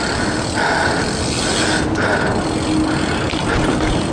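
BMX bicycle being ridden on pavement: steady tyre and road noise with the drivetrain rattling, and a few sharp clicks near the end.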